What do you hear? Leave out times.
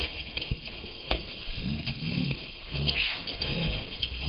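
Creek water splashing and churning as animals move through the shallows, with a dog whining several times in short cries.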